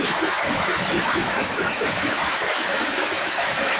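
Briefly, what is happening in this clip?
Freight train cars rolling past: a continuous rumble of wheels on rails with irregular clanks and clatter.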